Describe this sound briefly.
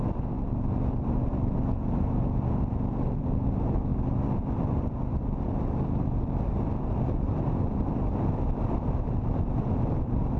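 Cruiser motorcycle's engine running steadily at road speed, heard from the rider's seat with wind buffeting the microphone.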